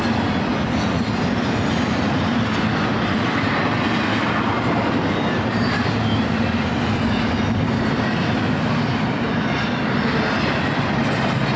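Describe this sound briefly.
Double-stack intermodal well cars rolling past on steel rails in a loud, steady rumble.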